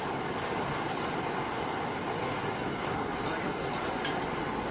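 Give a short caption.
King prawns deep-frying in hot oil in a covered pan: a steady, loud sizzling crackle.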